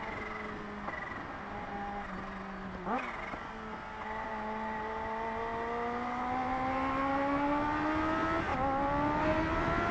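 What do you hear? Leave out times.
Kawasaki Ninja H2's supercharged inline-four engine under way.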